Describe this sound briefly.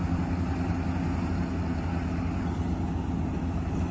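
Combine harvester running steadily as it cuts and threshes wheat: an even engine drone with the noise of its working machinery.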